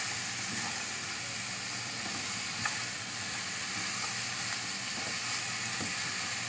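Pork pieces, garlic and onion sizzling as they sauté in their own rendered pork fat, stirred with a spatula in a pan. The hiss is steady throughout.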